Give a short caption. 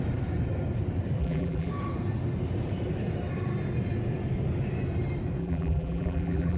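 Train rolling by on the track: a loud, steady rumble of railcars, with faint high wheel squeals now and then.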